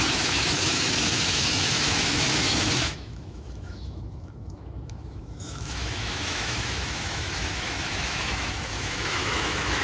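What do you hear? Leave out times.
Garden hose spray nozzle showering water onto plants, heard as an even hiss of spray on leaves.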